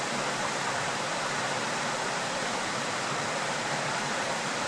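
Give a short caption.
Small mountain-stream waterfall: water spilling over rock ledges and splashing into a pool, a steady, even rush heavy in the upper range.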